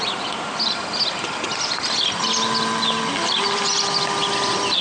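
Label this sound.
birds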